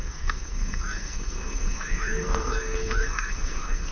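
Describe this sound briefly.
Outdoor riverside ambience.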